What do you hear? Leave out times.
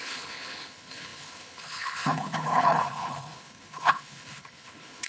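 Handling noises.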